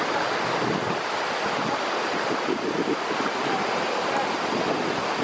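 River rapids: fast whitewater rushing over rocks in a steady, loud, even rush of water.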